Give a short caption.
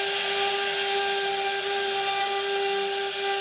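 CNC router spindle running with a steady high whine while its cutter carves a relief pattern into a wooden panel, with an even hiss of wood being chipped away.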